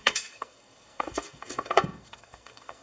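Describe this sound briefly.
Hard white plastic accordion-hose parts of a Sink Magic dishwashing gadget clicking and clattering as they are handled and knocked on a stone countertop.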